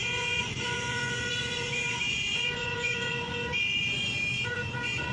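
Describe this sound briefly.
A large pack of motorcycles riding together, engines running, with a horn sounding near-continuously over them and breaking off now and then.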